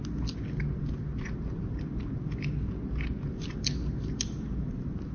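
Soft beef jerky strips being chewed and pulled apart by hand: scattered small moist clicks and crackles, irregular throughout.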